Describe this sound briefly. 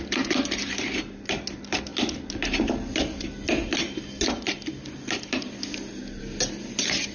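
A spoon beating eggs with chopped onion and chilli in a metal bowl, clinking against the bowl's sides in quick, irregular strokes.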